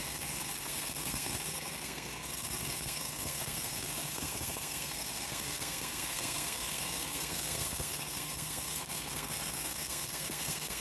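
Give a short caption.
A homemade bandsaw mill runs with its blade ripping lengthwise through a log of hard jowar (johar) wood.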